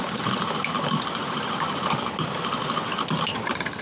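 A liquid custard mixture being mixed by hand in a bowl: faint, quick, irregular clicks and scrapes of the utensil against the bowl.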